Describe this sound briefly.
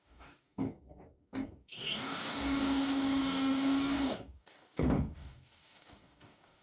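Cordless drill driving screws into the wooden strips of a veneer-gluing form.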